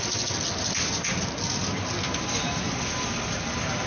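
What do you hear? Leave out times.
A few sharp, irregular clicks and scrapes of a knife against a steel tray of shawarma chicken, over a steady hiss.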